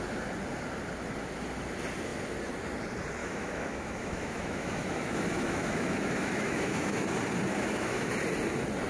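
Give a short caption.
Small surf washing up over sand and around rocks, rising and falling as waves break.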